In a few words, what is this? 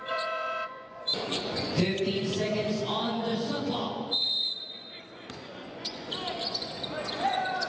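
buzzer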